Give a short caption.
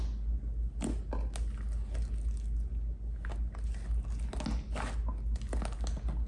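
Thick purple slime being stretched, squeezed and kneaded by hand: sticky crackling and squishing with irregular sharp pops.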